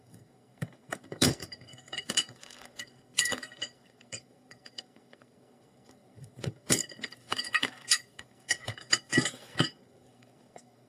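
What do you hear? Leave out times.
Small plastic clicks and taps as a Trackmaster toy train's plastic chassis is handled and worked at with a flat plastic tool.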